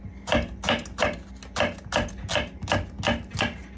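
Kitchen knife chopping a green chili pepper on a wooden cutting board: about nine even knife strokes, roughly three a second.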